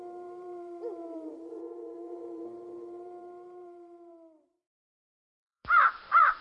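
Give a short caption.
Wild birds calling.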